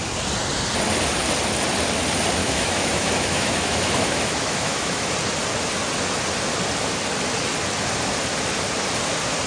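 Rushing whitewater of a swollen monsoon mountain river pouring over rocks: a steady, even rush of water that gets a little louder about half a second in.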